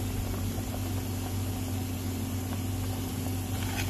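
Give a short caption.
Stovetop cooking: a pot of seafood boil bubbling and food sizzling in a pan.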